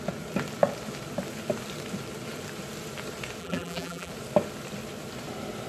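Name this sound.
frying food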